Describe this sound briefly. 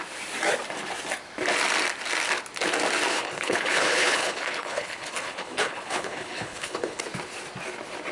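A cardboard shipping box being opened by hand: cardboard and packing rustling and crinkling, with tearing and a few sharp knocks.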